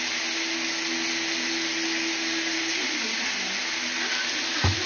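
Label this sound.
frying food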